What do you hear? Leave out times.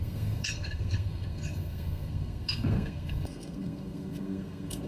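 Impact wrench run on a car's front wheel nuts.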